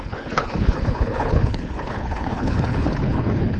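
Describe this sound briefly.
Mountain bike descending a rough trail at speed: wind buffeting the action camera's microphone over a low rumble of tyres on dirt, with the chain and frame rattling and the suspension knocking over bumps.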